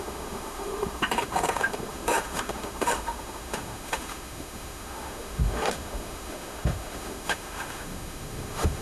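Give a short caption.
Stone blocks knocking and clacking as they are handled and set in place.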